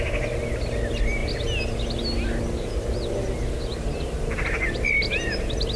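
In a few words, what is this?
bird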